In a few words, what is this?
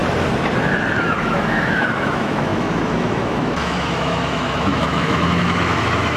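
military jeep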